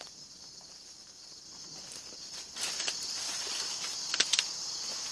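Insects chirring steadily in a high, even band that swells about two and a half seconds in, with light footsteps and rustling in the brush and three quick sharp clicks about four seconds in.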